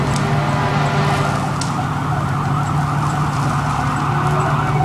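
Emergency vehicle siren sounding at a fire scene, with a rapid warble, over a steady low hum. Near the end a wail begins, falling in pitch.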